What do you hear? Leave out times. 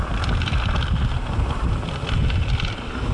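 Wind buffeting the action camera's microphone as a mountain bike rolls fast down a dry dirt trail. Tyres crunch over loose dirt and rocks, and the bike knocks and rattles over bumps.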